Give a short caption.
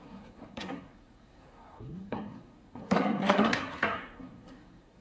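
Hard plastic fan housing and louvre panel being worked apart by hand with a screwdriver: scattered clicks and knocks of plastic parts.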